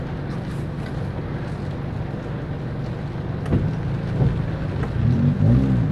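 Small car's engine idling steadily, heard from inside the cabin, with a couple of light knocks and a short rise and fall in pitch near the end.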